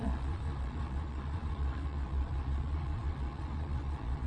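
A steady low rumble underneath, with a short hummed "mm" right at the start.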